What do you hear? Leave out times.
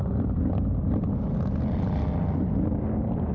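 ATV engine running loudly under load.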